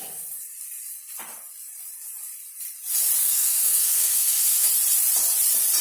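Onion, ginger-garlic paste and chili powder frying in oil in a steel kadai, stirred with a spatula: after a few light scrapes, a loud steady sizzle starts suddenly about three seconds in.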